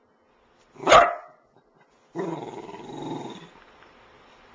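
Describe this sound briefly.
Dachshund barking at a mop.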